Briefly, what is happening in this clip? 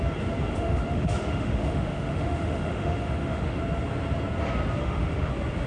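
A large vehicle running.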